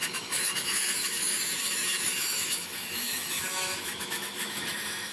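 Small electric drill running steadily with a whining motor, its bit cutting and rubbing through the glider's material.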